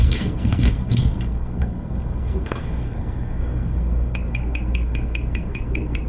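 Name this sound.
watch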